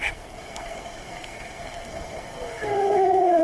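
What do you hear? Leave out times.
Swimming-pool water heard from a submerged camera: a steady muffled underwater hum, with three stretches of muffled, wavering voices carried through the water.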